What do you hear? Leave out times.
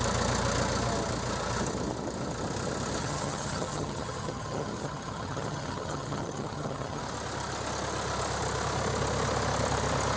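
Piper J-3 Cub's four-cylinder engine running at low power as the plane taxis, a steady pulsing propeller rumble.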